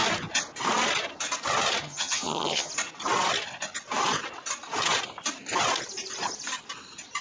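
Corrugated steel roll-up shop door being raised in a series of pulls, rattling with each one, about one stroke a second, fading out near the end.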